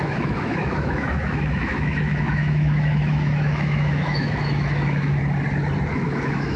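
Honey bees buzzing at the hive entrance: a steady low drone over a hum of many bees, strongest through the middle and easing off near the end.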